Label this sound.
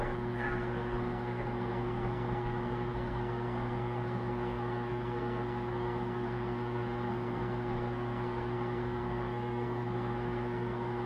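motor hum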